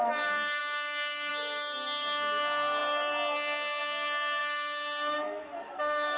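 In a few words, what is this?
train horn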